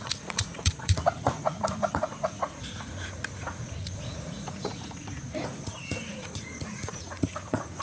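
Sharp knocks of a stone roller tapping garlic cloves against a flat stone grinding slab, about three a second, stopping about two seconds in. After that only a few scattered, softer clicks.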